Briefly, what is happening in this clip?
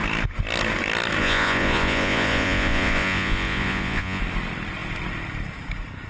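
Racing quad's engine heard from a camera mounted on the quad, revving up and down as the rider works the throttle over the track, with a rushing noise over the microphone.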